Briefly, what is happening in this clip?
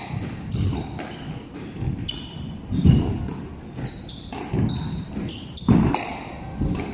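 Squash rally: the ball struck by rackets and smacking off the walls and wooden floor in irregular sharp hits, echoing in the court.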